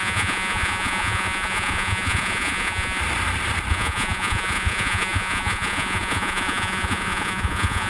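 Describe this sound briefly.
Loud, steady rush of freefall wind buffeting a helmet-mounted camera's microphone.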